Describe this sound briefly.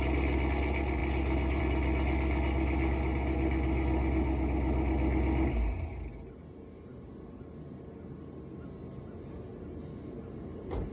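Chevrolet Camaro ZL1's supercharged V8 idling loud and steady after a cold start, through a newly fitted straight-pipe exhaust with a valved muffler.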